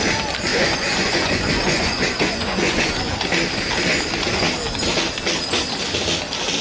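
Hooves of heavy draught horses clip-clopping on the road as they pull a barrel-laden brewery dray, with a crowd murmuring behind.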